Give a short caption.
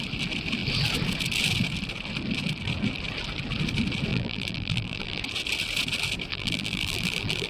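Wind gusting on the microphone, with a low, uneven rumble, over the steady rush of surf breaking on a sandy beach.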